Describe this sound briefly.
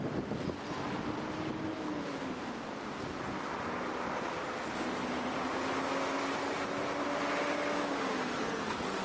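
Lorries and cars driving through a roundabout, their engines running steadily with engine notes rising and falling as they pull away.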